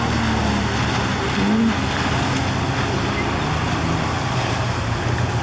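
Steady low drone of an engine running, over outdoor background noise, with a short louder pitched sound just under two seconds in.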